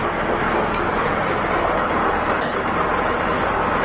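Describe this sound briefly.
Coffee-making at an espresso bar: a few sharp knocks and clatters.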